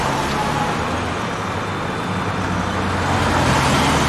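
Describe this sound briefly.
Croydon Tramlink Bombardier CR4000 tram running past close by on street track: a rolling noise swells and a whine slowly falls in pitch as it goes, with a few sharp clacks. Road traffic follows.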